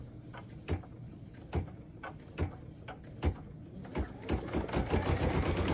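Computerized embroidery machine stitching a tack-down line on felt appliqué. Single needle clicks come about a second apart at first, then quicken into a steady, fast run of stitches about four seconds in. The sound cuts off suddenly near the end.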